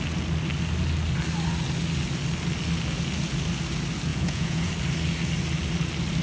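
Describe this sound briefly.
Tuna steak sizzling on a hot oiled grill, a steady hiss that swells a little now and then, over a low steady hum.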